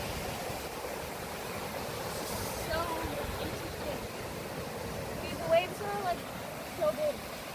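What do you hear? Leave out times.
Steady wash of ocean surf with wind noise on the microphone.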